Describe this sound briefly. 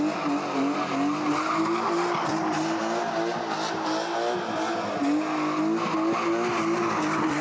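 BMW E36 drift car sliding in continuous circles around a cone. The engine is held high in the revs with a steady, slightly wavering note, and the tyres are skidding over the tarmac throughout.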